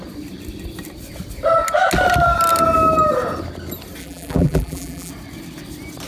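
A rooster crowing once: one call of almost two seconds, falling slightly at the end. A sharp knock comes about four and a half seconds in.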